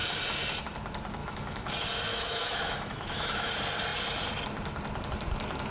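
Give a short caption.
Wood lathe spinning a wooden workpiece while a hand-held turning tool cuts into it.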